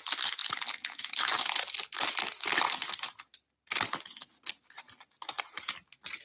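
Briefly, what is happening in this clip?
Wrapper of a 2022 Bowman Draft baseball card pack crinkling and tearing as it is ripped open by hand.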